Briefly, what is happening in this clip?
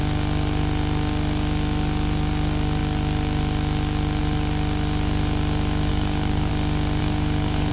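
Steady hum and hiss of the recording, with several fixed tones held unchanged throughout.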